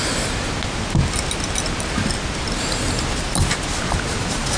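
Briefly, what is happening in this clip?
Small metal fishing tackle being handled: a metal jig, a snap and hooks clicking and tapping against each other now and then.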